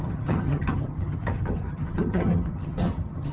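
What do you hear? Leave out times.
Hands working a cable into a gap in an aircraft's aluminium tail skin: scattered rustles, light scrapes and small knocks against the metal, over a low steady rumble.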